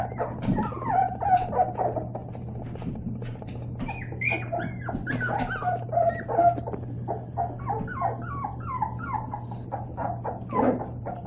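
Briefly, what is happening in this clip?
Labrador puppies play-fighting, giving many short, high-pitched whines and yips mixed with small growls.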